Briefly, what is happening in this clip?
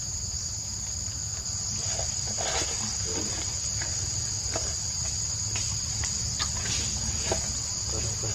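Steady high-pitched insect drone on two close pitches, with scattered light clicks and rustles and a low steady rumble underneath.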